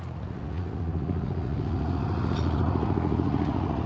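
A motor vehicle engine running steadily at a constant low pitch, growing louder over the first two seconds and then holding level.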